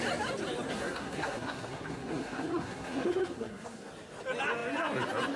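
Indistinct chatter of several people talking at once, with a low steady hum underneath that stops about half a second in.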